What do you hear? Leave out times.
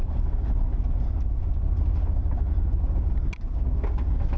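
GMC pickup truck driving over a rough dirt trail, heard from inside the cab: a loud low rumble, with the engine note stepping up and down as the revs change, and frequent knocks and rattles as the truck jolts over bumps.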